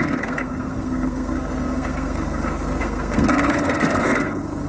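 Small tractor's engine steadily driving a homemade shaft-driven branch chipper. Right at the start, and again about three and a half seconds in for about a second, the chipper's blades chew through a branch with a rapid clattering.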